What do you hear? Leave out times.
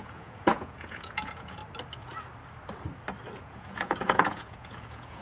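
Metal tools and gear being handled.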